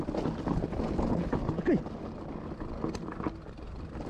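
Downhill mountain bike rolling down a loose, rocky dirt trail: tyres crunching over gravel and stones, and the bike rattling with irregular knocks as it goes over the bumps.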